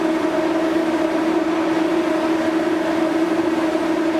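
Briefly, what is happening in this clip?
Steady, loud machinery drone aboard a docked car ferry: an unchanging hum with a strong low tone and a weaker tone an octave above it, from the ferry's onboard machinery.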